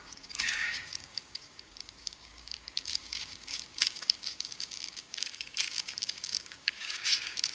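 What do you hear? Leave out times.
Black plastic courier bag crinkling and tearing as it is pulled and cut open with scissors: a dense run of small crackles and rips.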